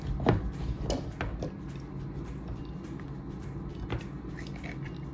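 Hand-held crank can opener cutting around the lid of a tin can: irregular sharp metallic clicks and scrapes as the serrated wheel is cranked along the rim.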